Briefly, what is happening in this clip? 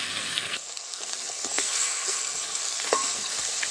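Pieces of foli fish frying in hot mustard oil in a metal kadai.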